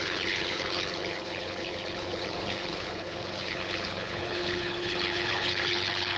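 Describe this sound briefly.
Film soundtrack drone: a steady, engine-like hum with several held tones.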